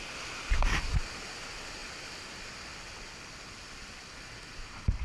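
Surf breaking and churning over rocks close to the microphone, a steady rush of whitewater, with a few sharp thumps about a second in and again near the end.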